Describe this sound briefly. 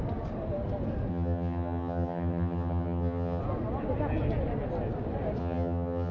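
Busy city-street ambience: passers-by talking nearby over a steady low rumble of road traffic.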